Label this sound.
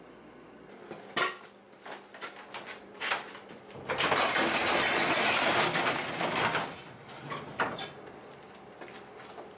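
garage door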